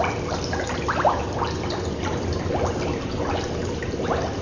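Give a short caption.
Steady running, trickling water with scattered small drips.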